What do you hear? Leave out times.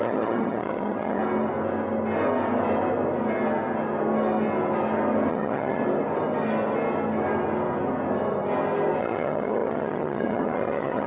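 Full peal (volgelui) of the Domtoren's large bronze church bells, all swinging together and striking continuously in overlapping, irregular strokes. The ringing is loud and close, heard from inside the bell chamber.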